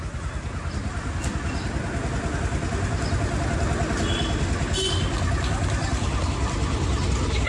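Motor vehicle engine running close by: a steady, pulsing low rumble that grows louder in the middle and stops about seven and a half seconds in. A short, squeaky chirping call follows near the end.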